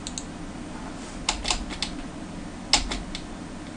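Computer keyboard and mouse clicks: a few separate clicks, two faint ones near the start, a small cluster midway and the loudest about three seconds in, over a low steady hum.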